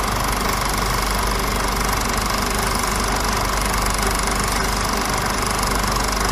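Steady hiss and low hum from a VHS transfer of a silent film, with no other sound.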